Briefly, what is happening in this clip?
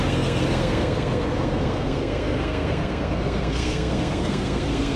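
Onboard sound of a Sodi rental go-kart's engine running under load, its pitch rising and falling a little.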